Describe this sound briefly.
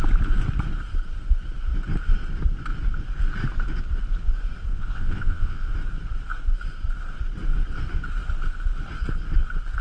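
Wind buffeting a GoPro microphone as a skier descends, with skis sliding and scraping over snow.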